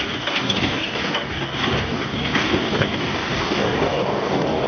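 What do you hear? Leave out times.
Pickup truck driving on a rough dirt road: steady road noise with constant rattling and frequent knocks from the bumps.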